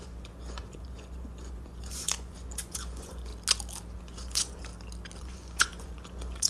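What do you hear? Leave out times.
Close-miked chewing of a mouthful of food: soft wet mouth sounds with scattered short, sharp clicks and crunches. A steady low hum runs underneath.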